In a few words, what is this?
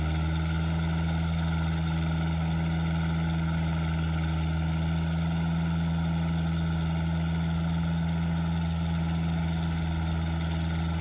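tractor engine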